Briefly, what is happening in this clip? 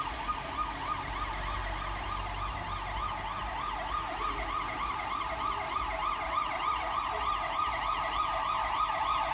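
Siren of a Fiat Ducato fire-service water rescue van on emergency signals: a fast rising-and-falling yelp that grows steadily louder as the van approaches.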